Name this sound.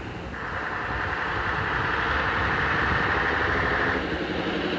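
bus engine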